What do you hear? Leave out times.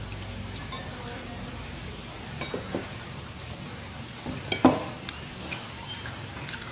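Eating sounds at a table: a steady low hiss with a few light clicks and taps of fingers and utensils against a plate as fried chicken is pulled apart.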